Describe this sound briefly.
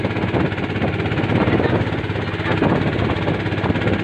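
Small wooden boat's engine running steadily under way, with water rushing and splashing along the hull in choppy sea.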